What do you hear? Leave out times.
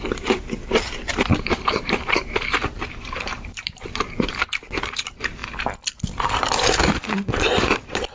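Close-miked eating sounds: slurping and chewing creamy cream-jjamppong instant noodles, and crunchy bites of fried chicken, with dense wet mouth clicks throughout.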